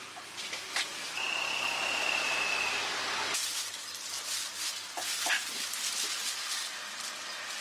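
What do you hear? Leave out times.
Street traffic noise from passing vehicles.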